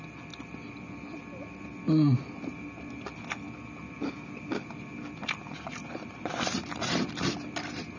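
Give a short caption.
Close-up eating sounds: a person chewing rice, pork and chicken eaten by hand, with small clicks and the crinkle of the paper and plastic food wrapping.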